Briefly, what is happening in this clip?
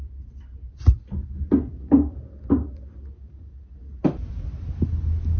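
Newborn kitten mewing three short times in quick succession, each cry falling in pitch, just after a single sharp tap.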